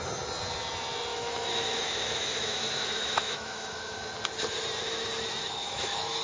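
Distant RC model airplane engine buzzing steadily in flight, a thin insect-like whine whose pitch drifts slightly as the plane manoeuvres. Two brief clicks in the middle.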